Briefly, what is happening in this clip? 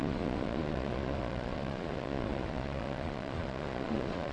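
Pacific surf breaking and washing up a sandy beach in a steady wash of noise.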